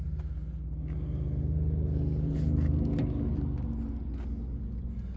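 A motor vehicle's engine running, swelling to its loudest about halfway through and then fading, as of a vehicle driving past.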